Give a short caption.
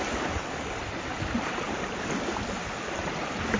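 Small wind-driven river waves lapping and washing onto a sandy shore, a steady wash of water.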